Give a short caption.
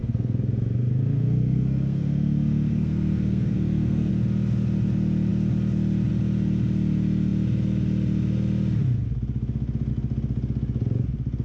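Yamaha YZ250F single-cylinder four-stroke engine running on a stand, freshly rebuilt. It idles steadily.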